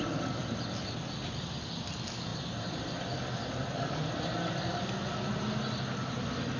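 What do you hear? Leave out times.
Electric-converted Ford F-150 driving past.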